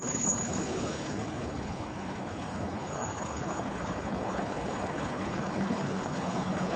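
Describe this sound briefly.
Road traffic passing on the street beside a tram track.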